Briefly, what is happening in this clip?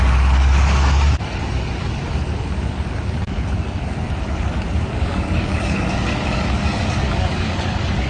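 Vehicle engines and road traffic under a steady hiss, the mix changing abruptly a few times.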